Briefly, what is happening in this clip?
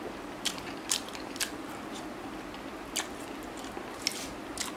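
Close-up eating sounds of chicken on the bone eaten by hand.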